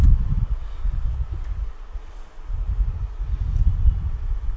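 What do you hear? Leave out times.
Wind buffeting the microphone.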